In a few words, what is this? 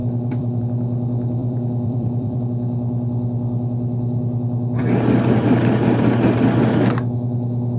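sewing machine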